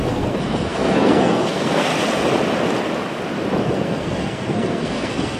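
Wind buffeting the microphone: a fluctuating rushing noise with no distinct engine note, horn or knock.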